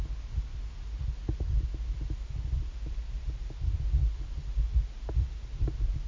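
Wind buffeting an outdoor camera microphone: a low, unsteady rumble with a few faint clicks of the camera being handled as it pans.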